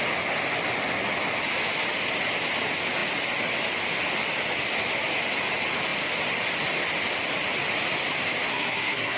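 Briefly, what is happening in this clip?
Rushing mountain river rapids, white water pouring over and around boulders in a steady roar of water noise.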